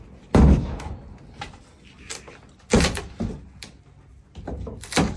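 A series of sharp knocks and thuds. The loudest comes just under half a second in, and weaker ones follow around two and a half seconds in and again near the end.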